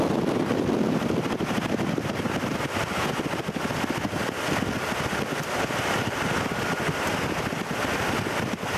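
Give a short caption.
Wind buffeting the camcorder's microphone: a steady rushing noise full of small crackles.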